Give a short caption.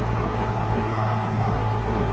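Cessna 150's Continental O-200 four-cylinder engine and propeller running steadily in flight during the approach to land, heard inside the cabin as a loud, even drone.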